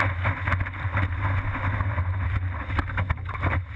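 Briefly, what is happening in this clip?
Water rushing under a 10-foot longboard surfboard as it glides along a breaking wave, heard from a camera on the board's nose, with wind buffeting the microphone: a loud, steady rush.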